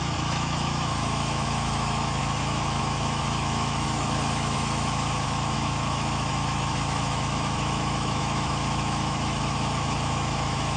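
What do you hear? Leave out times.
Pressure washer's small engine running steadily under load, with the hiss of the high-pressure water jet from the wand.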